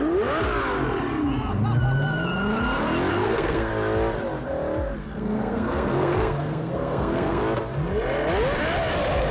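Lexus sedan doing a burnout: the engine revs up hard and drops back about four times while the tyres spin and squeal on the pavement.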